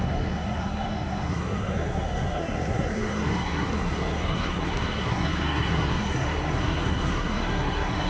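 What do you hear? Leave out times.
42 hp LS compact tractor's diesel engine running steadily close by, with a constant high whine over the engine note.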